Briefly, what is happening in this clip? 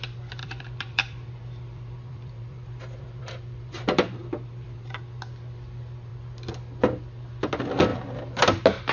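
Light clicks and knocks of hard plastic parts being handled as nylon hex-head bolts are unscrewed from a plastic coil saddle.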